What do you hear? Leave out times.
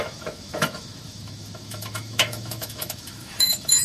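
Wrench and socket clicking and metal tools clinking in scattered short bursts while a deck-height adjustment bolt is worked loose.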